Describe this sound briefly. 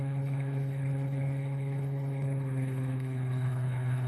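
RC plane's motor and propeller, heard from the onboard camera, running steadily at high throttle with an even drone.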